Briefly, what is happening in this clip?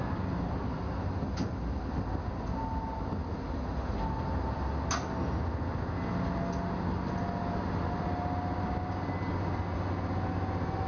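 NT100 diesel railcar running along the track, heard from inside the cab: a steady low engine drone with a whine that slowly rises in pitch, and a few scattered sharp clicks.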